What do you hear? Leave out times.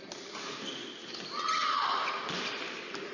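Badminton rally on an indoor court.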